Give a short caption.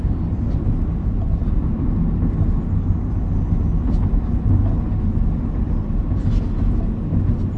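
Car cabin road noise while driving on a wet street: a steady low rumble of engine and tyres on wet pavement, with scattered light ticks.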